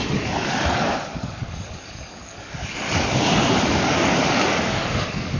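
Surf washing in on the beach, two waves swelling and breaking one after the other, with wind buffeting the microphone.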